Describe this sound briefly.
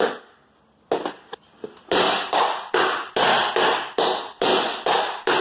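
Metal tap plates on tap shoes striking a wooden floor.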